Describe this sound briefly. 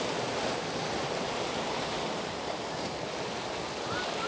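Ocean waves breaking and surf washing, with wind buffeting the microphone.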